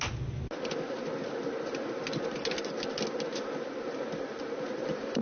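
Small plastic clicks and ticks as a plastic pry tool and fingers work the snap-in clips of a Lenovo ThinkPad W550s's bottom cover loose, with one sharper, louder snap about five seconds in.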